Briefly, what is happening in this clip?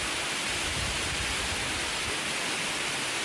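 Silvermine Waterfall's water pouring over the rocks into the pool, a loud, steady rush.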